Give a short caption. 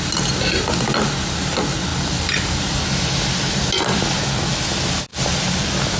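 Water boiling hard in a steel pot with baking soda and aluminium foil: a steady fizzing hiss with many sharp pops and clicks.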